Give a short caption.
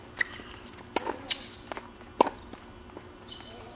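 Tennis rally on an outdoor hard court.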